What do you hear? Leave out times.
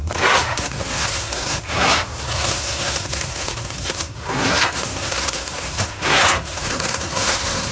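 Clumps of gritty charcoal dust crunching and crackling as hands squeeze and crumble them, the grains pouring onto the floor.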